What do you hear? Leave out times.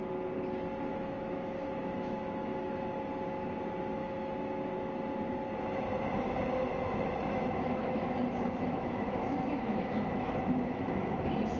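Seohae Line 391000-series electric train heard from inside a passenger car as it pulls away.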